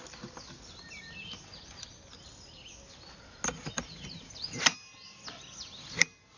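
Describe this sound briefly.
A few sharp clicks and knocks as a brush cutter's shaft is twisted and pushed into its handle coupling while the locking pin is coaxed into place. Birds chirp throughout.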